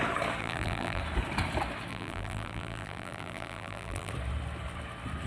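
Mahindra 275 tractor's diesel engine working under load as it pulls an 8-foot rotavator set full depth, the lever fully down, with the blades churning dry soil. The engine and rotor run steadily, with a few sharp clicks and knocks in the first second.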